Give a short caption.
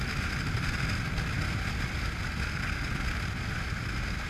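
Honda NC700X's parallel-twin engine running steadily while riding at road speed, mixed with heavy wind rumble on the microphone.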